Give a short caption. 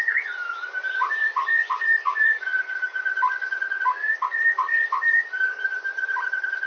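White-rumped shama (Sumatran murai batu) singing.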